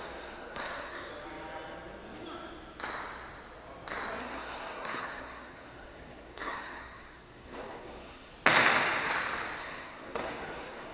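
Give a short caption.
Jai alai pelota hitting the court walls and floor during a rally.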